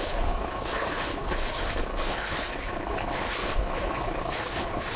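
Airbrush spraying paint with a steady hiss of air, cutting out briefly several times and starting again.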